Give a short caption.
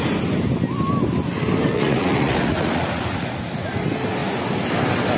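Small waves washing onto a sandy beach, mixed with steady wind noise on the microphone. Faint distant voices of people on the beach call out now and then.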